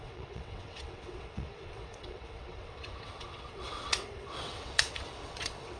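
Plastic clicks and light knocks from a Dewalt gyroscopic cordless screwdriver and its black plastic accessory clip being handled and pulled apart, with a few sharp clicks a little after three and a half and four and a half seconds in.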